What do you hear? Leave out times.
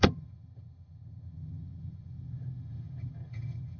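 Steady low hum inside a truck cab.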